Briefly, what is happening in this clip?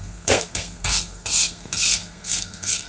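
Wooden spatula pressing and scraping a kulcha flatbread against a tawa griddle as it roasts.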